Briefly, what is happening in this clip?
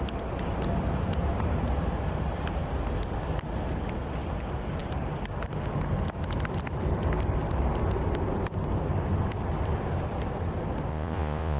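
Steady rumble of an airliner being pushed back by a tug on an airport apron.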